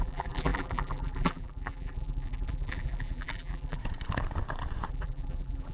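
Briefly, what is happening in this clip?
Handling noise of a handheld camera being moved and fumbled: irregular rubbing, scraping and clicks over a steady low rumble.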